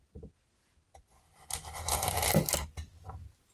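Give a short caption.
Knife slicing lengthwise through a raw carrot on a wooden cutting board.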